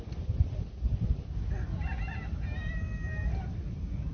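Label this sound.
rooster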